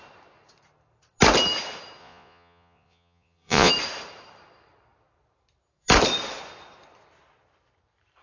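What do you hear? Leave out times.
Ruger SR1911 .45 pistol fired in a slow, deliberate string.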